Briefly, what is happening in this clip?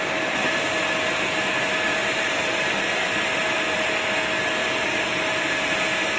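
Steady running machinery: a constant whine over a rushing hiss, unchanging.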